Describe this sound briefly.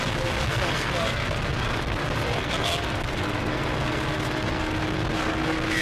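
Inside a Saab 9-5 Aero at high motorway speed.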